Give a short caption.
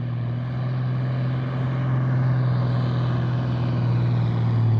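Semi truck's diesel engine working hard under load, pulling a weight-transfer sled.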